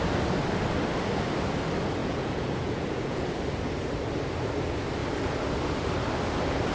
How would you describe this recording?
There are three large steps down to the beach here, periodically the rough waves can be heard slapping over the lowest two.